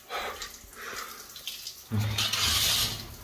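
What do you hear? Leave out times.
Water from a handheld shower head running and splashing in a tiled shower stall.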